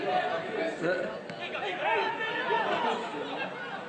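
Speech only: several voices talking over one another, with a louder "yeah" about a second in.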